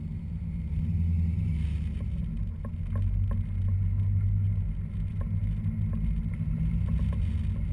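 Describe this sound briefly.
Corvette's LT4 small-block V8 running at low revs as the car rolls slowly, a steady low rumble that grows slightly louder.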